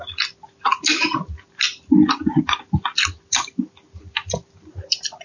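Close-miked chewing of food: a person eating with irregular wet clicks and soft crunches.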